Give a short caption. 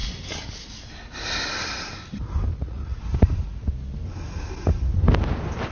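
Close handling noise as a hand and phone reach along a narrow gap: rustling of mineral wool insulation, scraping and low knocks against the wooden beam, with a person's breathing.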